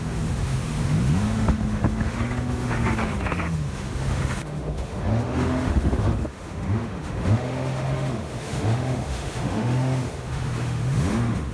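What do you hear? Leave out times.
Jet ski engine running at speed, its pitch repeatedly swooping up and falling back, with wind buffeting the microphone and water rushing past the hull.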